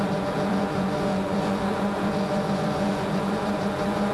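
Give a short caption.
DJI Phantom 2 quadcopter's motors and propellers humming steadily in flight, as picked up by the action camera mounted on the drone.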